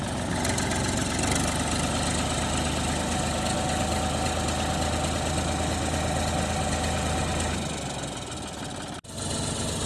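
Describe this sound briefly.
Massey Ferguson tractor's diesel engine running with a steady low drone, working under load to pull free of deep mud on a tow rope.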